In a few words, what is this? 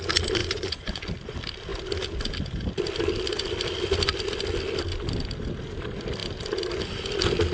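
bicycle tyres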